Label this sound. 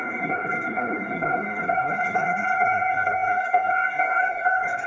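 level crossing bell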